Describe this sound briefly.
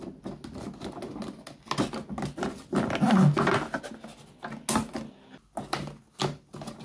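Hands handling a boxed plastic toy doctor suitcase set and a baby doll: irregular taps, clicks, knocks and rustling of the packaging and plastic case.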